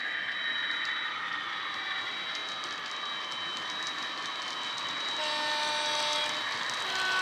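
Model locomotive DCC sound decoder playing a Class 88 diesel-mode engine sound through its small speaker, with a steady high whine over the engine noise and light clicking of wheels on track. Near the end a horn sounds two notes, the second lower.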